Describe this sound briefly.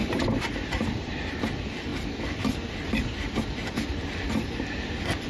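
Scattered light clicks and scrapes of metal as a Wahoo KICKR Bike's bottom bracket cup is unscrewed by hand from the frame.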